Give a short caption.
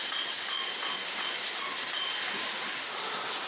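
Sandpaper rubbing by hand over the primed surface of a fiberglass model-jet wing in quick, repeated back-and-forth strokes. This is light guide-coat sanding, which shows up dips and waves before painting.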